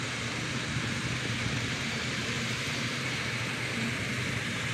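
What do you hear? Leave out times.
Diesel engines of a crawler excavator and dump trucks running with a steady low hum.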